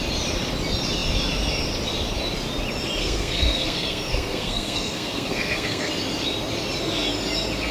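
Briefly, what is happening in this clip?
Forest ambience: many birds chirping and calling together in a steady, dense chorus.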